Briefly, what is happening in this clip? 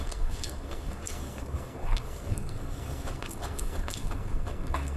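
A person eating thick stir-fried noodles close to a microphone: chewing and biting, many short, irregular mouth sounds.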